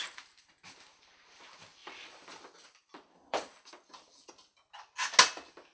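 A string of household knocks and bangs with faint rustling between them. The loudest is a sharp bang about five and a half seconds in, and another knock comes just before the end.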